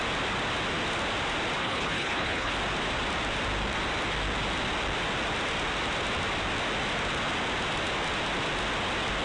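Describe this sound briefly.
Loud, steady hiss of radio static, unchanging throughout: the analog FPV video link's audio channel, recorded on the goggles' DVR, carrying noise rather than the micro quadcopter's motors.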